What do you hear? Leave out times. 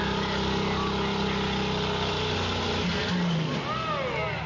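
Pickup truck engine running hard under load as it drags a weight-transfer pulling sled, a loud, steady drone held at high revs throughout.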